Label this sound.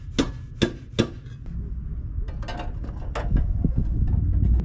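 hammer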